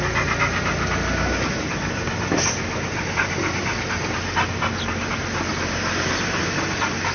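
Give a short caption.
Steady engine and road noise inside a moving van, with small clicks and rattles, and a dog panting in the cab.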